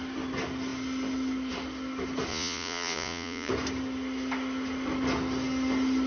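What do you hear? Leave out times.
CNC tube return-bending machine running.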